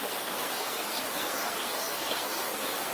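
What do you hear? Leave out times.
Steady rushing and babbling of a river's current, unchanging throughout.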